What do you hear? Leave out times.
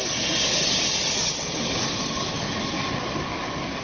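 Steady hiss of escaping steam from a steam locomotive.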